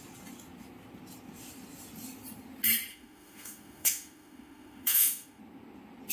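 Four sharp taps and clinks against a kitchen bowl, roughly a second apart: the first is the loudest and the third a little longer. A faint steady hum runs underneath.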